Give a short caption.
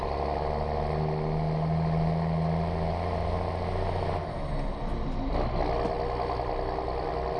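Tractor engine running steadily.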